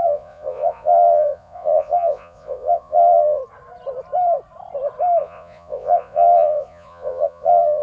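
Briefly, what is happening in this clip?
Spotted dove cooing.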